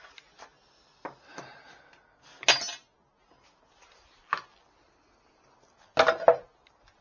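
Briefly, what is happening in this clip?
Tools and workpieces being handled and set down on a workbench: scattered clicks and knocks.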